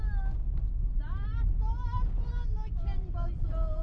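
Minibus engine and road rumble inside a crowded passenger cabin, with a high voice over it in long held notes that slide up and down.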